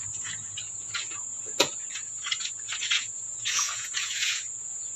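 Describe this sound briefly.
Insects singing as one steady high-pitched drone, with faint voices and scattered light rustling and knocks over it.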